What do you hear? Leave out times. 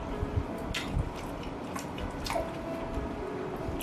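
Close-up eating of fried chicken: chewing and wet mouth smacks, with a few sharp clicks and squishes as gloved hands pull a drumstick and tear a wing apart.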